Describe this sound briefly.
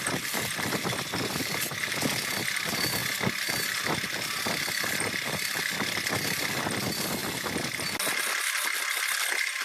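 Turning gouge cutting into a wooden vase blank spinning on a wood lathe, a continuous rough scraping chatter of steel on wood.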